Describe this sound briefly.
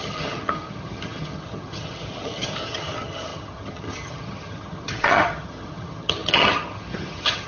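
Metal hand tools and a pine board being handled on a wooden workbench: scattered sharp clacks and knocks as a steel speed square and the board are set down and shifted.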